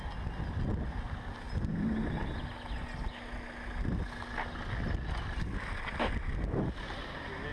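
Wind buffeting the microphone of an action camera on a moving bicycle, a loud, gusty low rumble, with a few brief indistinct voice fragments.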